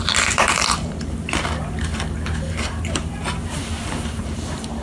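A crunchy bite into a raw jalapeño pepper in the first second, followed by quieter chewing.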